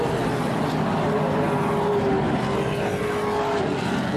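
A pack of vintage modified race cars running at speed around a paved oval track, their engines loud and steady.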